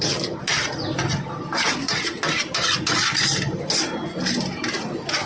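Metal spatula and ladle scraping and clinking against a large shallow metal pan as thick egg masala is stirred and scooped, in irregular strokes about one or two a second.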